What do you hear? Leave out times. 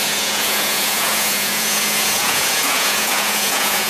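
Steady workshop hiss with a faint hum.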